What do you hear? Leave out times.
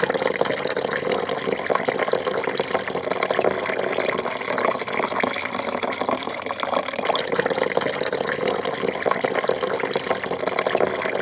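Coffee poured in a thin, steady stream into a porcelain cup, a continuous splashing trickle that keeps on evenly without a break.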